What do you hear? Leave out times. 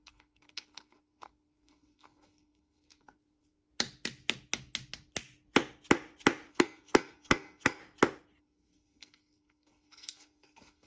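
A piston being tapped down through a homemade sheet-metal ring compressor into an engine block's cylinder bore.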